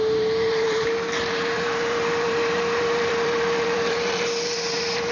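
Suction motor of a Bissell Little Green ProHeat portable spot cleaner running steadily with a constant whine, during a hose-cleaning run. A rush of air through the hose grows stronger about a second in and again near the end.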